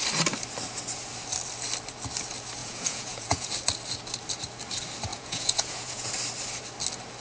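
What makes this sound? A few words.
cloth wiping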